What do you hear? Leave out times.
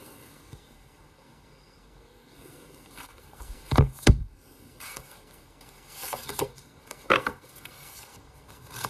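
Hands handling paper cards, envelopes and clear plastic sleeves on a wooden desk: rustling, crinkling and small taps.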